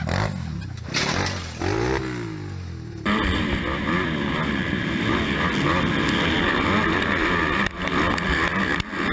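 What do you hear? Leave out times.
A small dirt bike engine revving up and down.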